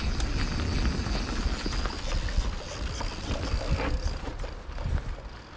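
Yeti SB150 mountain bike rolling along a dirt singletrack: tyres crunching over dirt, with rapid clicks and knocks from the bike rattling over the bumps, over a rumble of wind on the microphone. It quietens a little near the end.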